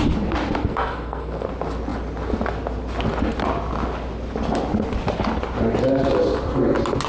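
Scattered light taps, clicks and footsteps in a small room, with faint murmured voices about five and a half seconds in.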